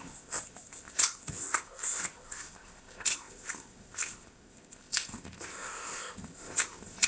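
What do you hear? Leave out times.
Close-up eating sounds: wet chewing and lip smacking on mouthfuls of rice and pork curry eaten by hand, a quick run of small clicks. Three brief, louder voiced noises stand out.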